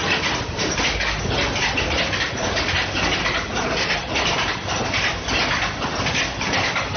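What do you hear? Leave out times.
Jacquard power loom weaving silk brocade, its punched-card design mechanism and shuttle action making a rapid, continuous mechanical clatter.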